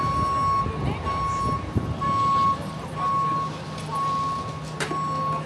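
Vehicle reverse alarm sounding a single high beep about once a second over a steady low engine rumble, with one sharp knock near the end.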